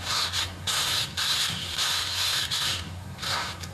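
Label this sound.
servo motor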